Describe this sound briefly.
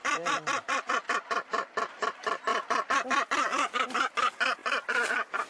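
Northern gannet calling close up.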